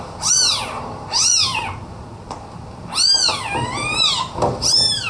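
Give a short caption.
A cat mewing.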